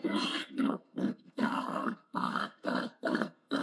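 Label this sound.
wild boar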